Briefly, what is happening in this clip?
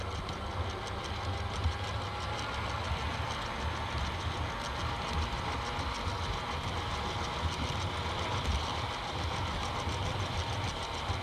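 Garden-railway model steam locomotive running along the track while hauling a train of wagons, heard from on board: continuous running noise with a low hum and a thin, slowly wavering whine.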